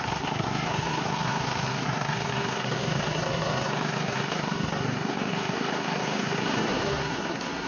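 Riding lawn tractor's small gasoline engine running with a rapid, even putter, then fading away over the last three seconds.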